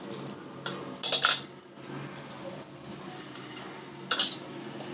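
A kitchen knife scraping and clinking against a plastic plate as roselle calyces are handled and cut, in a few short bursts, the loudest about one and a half seconds in and again about four and a half seconds in.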